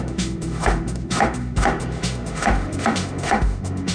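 Chef's knife slicing green peppers into narrow strips on a wooden cutting board. The blade knocks on the board about twice a second.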